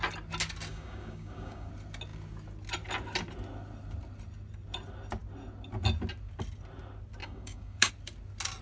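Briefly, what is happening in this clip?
Small metal hand tools such as tweezers and pliers clicking, tapping and clinking on a workbench as they are picked up and handled, irregularly.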